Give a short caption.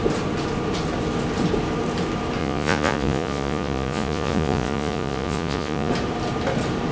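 KiHa 40 series diesel railcar running along the track, heard from inside the driver's cab: a steady engine drone with several even tones, and a few sharp clicks from the wheels on the rails.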